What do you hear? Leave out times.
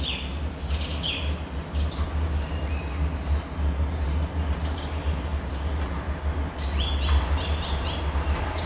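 Small birds chirping and singing.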